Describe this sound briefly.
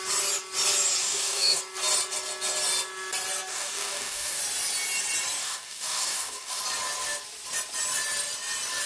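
Angle grinder with a thin cutting disc slicing through a steel drum: a steady motor whine over a harsh grinding hiss, its pitch wavering as the disc bites, with several short breaks.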